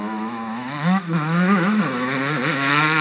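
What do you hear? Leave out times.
Motocross bike engine revving hard, its pitch climbing and falling as the throttle is worked.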